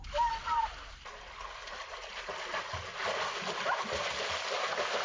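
Water splashing and churning as a person jumps into a small pool and swims through it; the splashing runs steadily and grows louder about halfway through.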